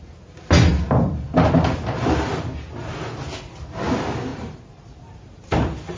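A heavy solid angelim amargoso board set down onto the metal top of a Makita table saw with a loud knock about a second in, then slid and shifted across the table with scraping and smaller knocks, and set down with another knock near the end.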